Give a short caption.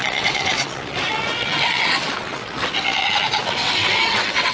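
Goats bleating: several long, wavering calls, one after another.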